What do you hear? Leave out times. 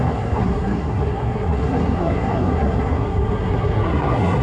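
An EMU electric local train passing close by at speed.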